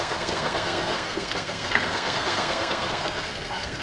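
Steady, even noisy din from a film soundtrack's background, with a faint fine crackle and no single loud event.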